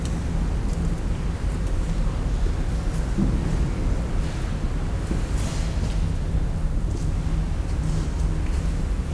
Limburg an der Lahn, Deutschland - inside cathedral ambience
ambience late Sunday afternoon, inside the cathedral (Limburger Dom)
(Sony PCM D50, DPA4060)